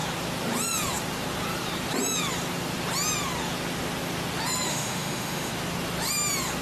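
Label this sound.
kitten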